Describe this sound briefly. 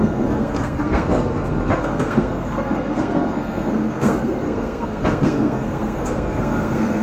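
Passenger train running along the track: a steady rumble of wheels on rail, with occasional clicks over rail joints.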